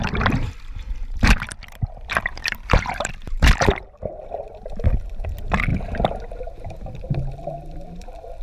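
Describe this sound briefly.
Muffled underwater gurgling and sloshing of water around a camera held by a swimmer, with frequent sharp clicks and knocks.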